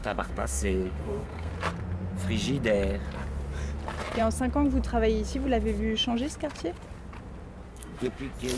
Quai de Rouen, Roubaix, France - Léquipe dentretien du canal
Interview de Didier qui travaille à l'entretien et au nettoyage du canal